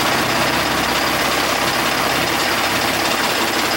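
A fishing boat's engine running steadily at sea, a continuous low drone.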